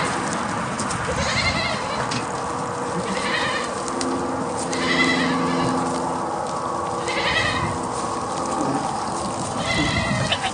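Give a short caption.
Goats bleating in a herd.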